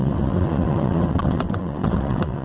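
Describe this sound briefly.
Car cabin noise while driving in city traffic: a steady engine and road rumble, with scattered light clicks and rattles.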